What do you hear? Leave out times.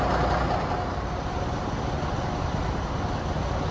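Diesel engine of a ZNTK Poznań Regio Tramp railbus idling steadily at a station platform.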